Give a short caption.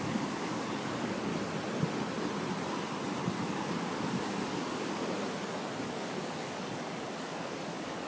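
Steady, unbroken rush of fast-flowing water from a waterfall and the whitewater river below it.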